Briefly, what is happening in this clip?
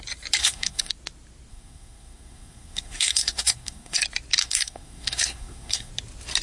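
Gun parts being handled: an irregular run of sharp clicks and clacks.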